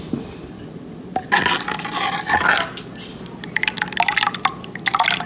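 A steel ladle stirring and scooping thin, unheated curry liquid in a pan: wet sloshing with scrapes and small clicks of the ladle on the pan, in two short spells after a quiet first second or so.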